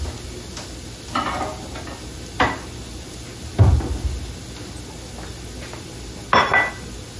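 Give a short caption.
Kitchen crockery being handled.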